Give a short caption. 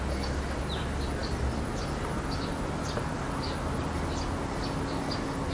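Small birds chirping.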